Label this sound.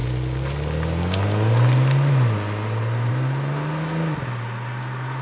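car engine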